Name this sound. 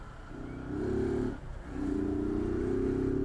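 motorcycle engine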